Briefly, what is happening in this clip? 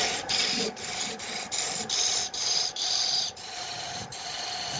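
Electric wood lathe running with a steady hum while a hand-held gouge cuts into a spinning wooden vase blank, throwing off shavings. The cutting comes as a hissing, rasping scrape in several spells, with quieter stretches of just the motor in between.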